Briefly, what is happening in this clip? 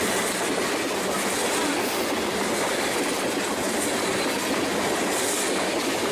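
Freight train of tank cars passing close by, a loud, steady noise of steel wheels running on the rails.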